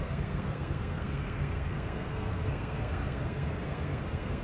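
Steady low rumble of airport ambience, with no aircraft passing close. A few faint, short high chirps sound over it.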